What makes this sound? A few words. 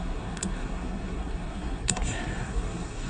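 computer mouse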